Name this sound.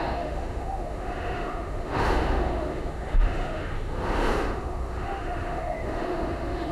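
breathing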